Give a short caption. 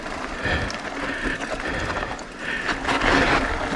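Mountain bike rolling down bare granite rock: tyres rumbling and scrubbing on the stone, with the bike rattling and knocking over bumps.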